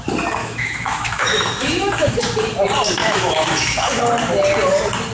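Table tennis balls clicking irregularly off tables and paddles, a scatter of sharp ticks from rallies around the hall.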